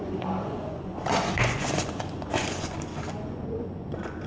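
Paper pages of a picture book being turned and handled: two sharp taps about one and a half seconds in, then soft rustling.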